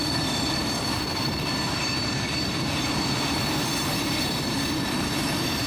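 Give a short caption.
Freight train of loaded trash cars rolling past: a steady rumble of wheels on rail, with several steady high-pitched squeals from the wheel flanges grinding around the sharp curve.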